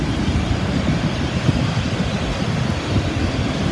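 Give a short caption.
Freight train of autorack cars rolling past, a steady low rumble of wheels on the rails.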